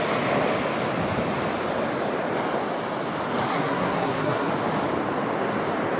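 Steady rushing noise of wind and breaking surf, swelling briefly at the very start.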